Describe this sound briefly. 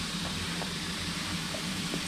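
Sliced mushrooms frying in olive oil in a pan, a steady sizzle with a low steady hum underneath.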